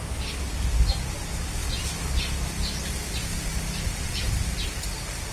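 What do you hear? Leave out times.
Small birds chirping: short, high calls scattered throughout, over a steady low rumble.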